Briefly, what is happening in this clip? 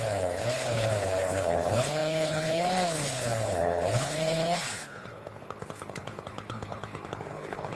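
Husqvarna 359 two-stroke chainsaw cutting into a tree trunk, its engine speed rising and falling as the chain bites.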